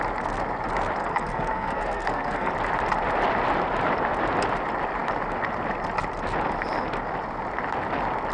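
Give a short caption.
Mountain bike riding fast over a gravel path: a steady rush of tyre noise on loose stones, with frequent sharp clicks and rattles.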